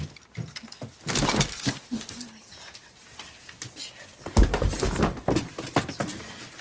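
Rummaging and packing in a clothes closet: rustling, scattered clicks and clatter, with a heavy thump about two-thirds of the way through.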